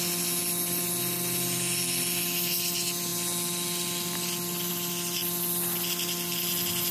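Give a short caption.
Paint spray gun spraying.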